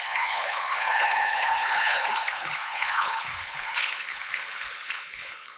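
Large audience applauding and cheering, dying away over the last couple of seconds.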